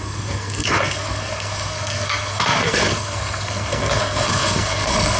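Cooking utensil stirring food in a pan, with a few metal clinks against the pan (the loudest about two and a half seconds in) over a faint sizzle of frying.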